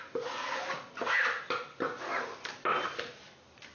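A flat blade scraped in repeated strokes across cloth pasted onto a plywood board, pressing out the tamarind-seed paste to stick the cloth down. About half a dozen rasping strokes, roughly two a second, stopping shortly before the end.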